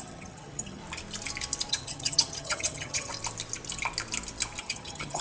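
Vegetable broth trickling from a plastic pitcher into a hot pot of orzo: steady dripping and splashing, with the broth bubbling in the pot.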